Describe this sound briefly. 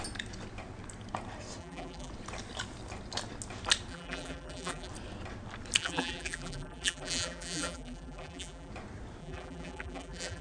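Close-up eating sounds of a person eating rice and egg by hand: chewing, biting and wet mouth smacks, in many small clicks.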